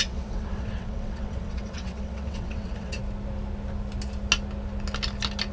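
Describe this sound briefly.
Small clicks and light clatter of hard plastic toilet parts and a metal hose clamp being handled, a few at a time.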